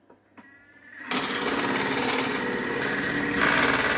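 A few light clicks, then a Thermomix TM6 motor starts about a second in, spinning its slicing disc, with a steady whirr and the grating of beetroot being cut into thin slices. It grows louder for a moment near the end.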